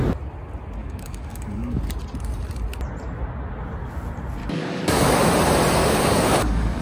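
Outdoor noise in several abruptly cut segments: low rumble with wind on the microphone, and a loud even hiss that takes over for about a second and a half past the middle, then low rumble again near the end.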